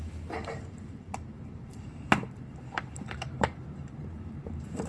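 A large shepherd dog gnawing a raw deer leg: sharp cracks and crunches of teeth on bone and hide. The loudest crack comes a little past two seconds in, three more follow over the next second or so, and a quick cluster comes near the end.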